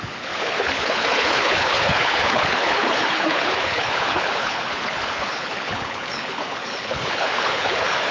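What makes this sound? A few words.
waves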